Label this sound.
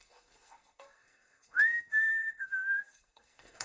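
whistling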